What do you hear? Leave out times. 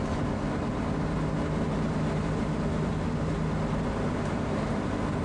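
Inside a Scania N113CRB bus under way: the diesel engine running, with the body rattling and road noise.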